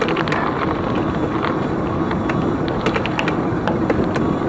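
Mountain bike being ridden: steady wind and tyre noise, with frequent clicks and rattles from the bike.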